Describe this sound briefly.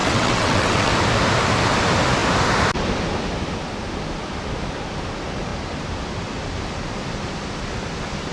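Steady rush of water from a mountain stream and its small waterfalls.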